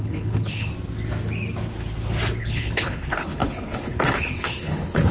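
Light metallic clicks and taps from wire being wound around the legs of a steel tripod light stand, with a few sharper knocks in the second half. Faint bird chirps sound in the background.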